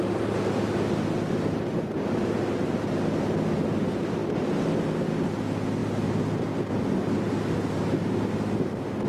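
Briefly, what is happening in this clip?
Wind buffeting the microphone over rushing water, with a steady low engine hum, as heard on the deck of a boat under way.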